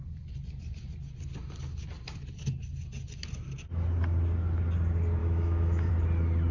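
Scattered light clicks and taps for the first few seconds, then a louder steady low mechanical hum, engine-like, that starts suddenly about four seconds in and runs on evenly.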